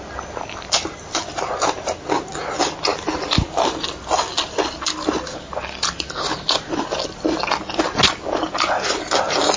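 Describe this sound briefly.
Close-up eating sounds of pork belly and rice being chewed: rapid wet clicks and lip smacks throughout.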